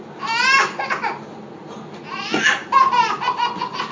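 Baby girl laughing hysterically in two high-pitched bouts, the first about half a second in and the second from about two and a half seconds, breaking into quick repeated laughs.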